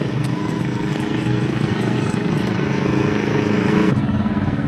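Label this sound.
engine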